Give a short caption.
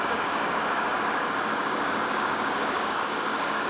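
Fire pump engine running steadily under load while foam is sprayed from a hose nozzle onto a car, a continuous loud rushing noise.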